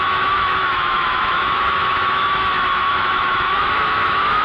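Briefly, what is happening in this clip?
Syma X8W quadcopter's motors and propellers whining steadily in flight, heard close up through the drone's onboard camera microphone; the pitch wavers slightly up and down as the motors adjust.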